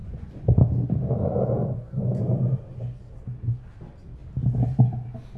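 Microphone handling noise as a stage microphone is adjusted on its stand: low rumbling and rubbing, with a sharp thump about a second in and another near the end.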